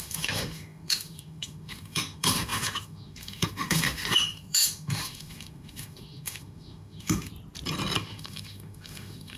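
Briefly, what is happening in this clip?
Utensils clinking and scraping against dishware.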